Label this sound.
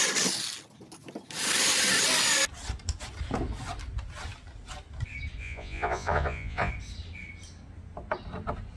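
drill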